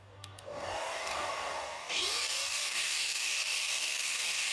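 Corded angle grinders switched on one after the other. There is a click, then the first grinder spins up about half a second in, and a second louder start comes about two seconds in with a rising whine. Both then run steadily at full speed with no load.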